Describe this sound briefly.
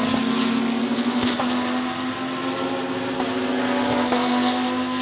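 GT race cars racing past at speed, a stream of them one after another: engines climbing in pitch under full throttle, dropping sharply at each upshift, several cars overlapping as they go by.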